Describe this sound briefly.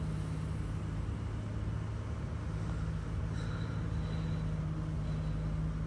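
MCV Evoseti-bodied double-decker bus standing with its drivetrain running, a steady low hum heard from the upper deck.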